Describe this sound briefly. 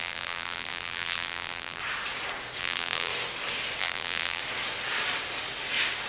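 Sheets of paper rustling and sliding across the floor as they are handled, in irregular swishes over a steady hiss.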